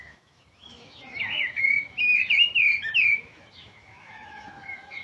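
A recording of small birds singing in short chirped phrases, loudest in a quick run of phrases from about one and a half to three and a half seconds in.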